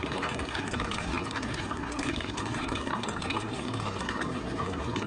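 Electric pet drinking fountain with water trickling and dripping steadily, with many small scattered plops, over a faint steady pump hum.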